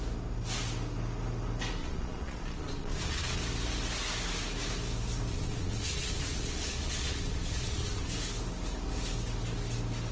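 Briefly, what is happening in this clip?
Kitchen handling sounds: scattered knocks and clatters of cupboard doors and dishes, over a steady low hum.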